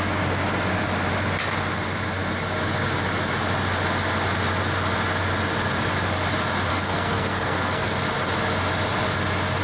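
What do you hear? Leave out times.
Steady drone of a solid-fuel steam boiler plant's fans and motors running, with a constant low hum. The boiler has just been lit and is coming up to its operating mode.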